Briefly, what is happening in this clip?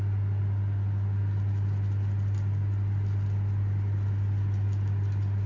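A steady low hum, with a few faint, light patters as dry spice seasoning is shaken onto raw pork steaks in a plastic tray.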